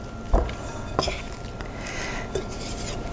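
Metal spoon stirring stiff, shaggy bread dough in a mixing bowl, scraping and knocking against the bowl's side three times, with a faint ring from the bowl.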